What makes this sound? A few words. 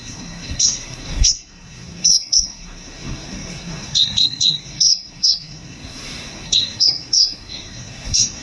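sunbird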